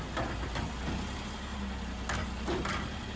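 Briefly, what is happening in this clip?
Natural-gas Mack LE garbage truck running steadily while its McNeilus automated side-loader arm works the carts, with repeated sharp clanks and knocks from the arm and the plastic carts.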